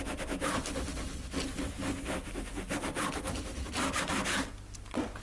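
Quick repeated rubbing strokes on a sheet of printing paper pressed over a carved wooden block, embossing names into a woodblock print. The strokes come in several runs, stop about four and a half seconds in, and are followed by one sharp tap.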